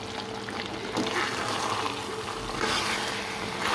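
Hot oil tempering of cumin, dried red chillies and curry leaves sizzling as it is stirred into thick mutton curry in a pressure cooker, with a few light clicks of the spoon against the pot.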